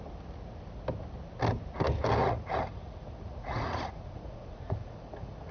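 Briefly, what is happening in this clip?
A ratchet with a 10 mm socket working the side-mirror mounting bolts inside a car door.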